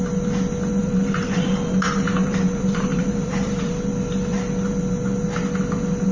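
Steady electrical hum with faint scattered clicks and one sharper click about two seconds in, from a hand chakli press being worked.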